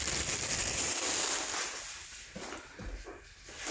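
Clear plastic bag rustling and crinkling as it is handled, for about two seconds, then fading to a few faint taps.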